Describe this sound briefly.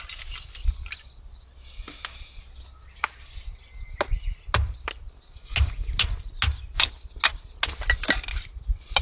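Hatchet splitting firewood into thin kindling on a wooden chopping block: sharp knocks and cracks as the blade strikes and the wood splits.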